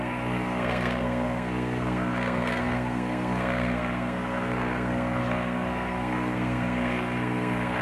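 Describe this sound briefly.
Motorised outrigger boat (bangka) engine running steadily under way, a constant drone with a hiss over it.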